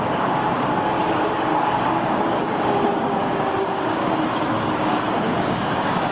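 Airbus A330 jet engines at climb power just after takeoff: a steady, even jet noise with faint tones drifting slightly lower.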